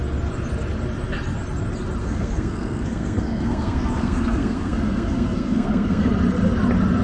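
Steady low engine drone under an outdoor noise bed, with faint high chirps; it grows a little louder toward the end.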